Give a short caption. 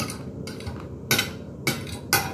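Crunchy bites and chewing of raw lettuce and food, mixed with a metal fork clinking and scraping on a plate.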